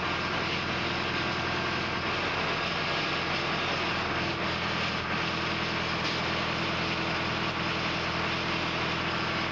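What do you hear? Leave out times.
Tractor engine running steadily, driving the hydraulics of a tractor-mounted knuckle-boom crane as its grabber is moved over the bales.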